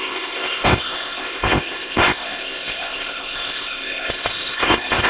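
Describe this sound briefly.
Stone CNC router spindle running steadily with a high whine as its bit carves a stone column under a water spray, over a bright cutting hiss and scattered sharp ticks.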